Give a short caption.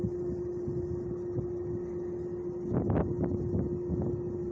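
Dogs barking intermittently over a steady low hum.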